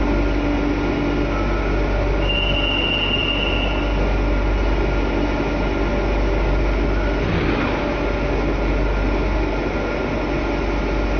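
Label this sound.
subway train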